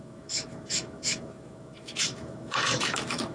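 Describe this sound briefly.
Felt-tip markers being used on paper: faint small clicks of caps and marker barrels being handled, and several short scratchy spells of marker tips scribbling colour onto paper.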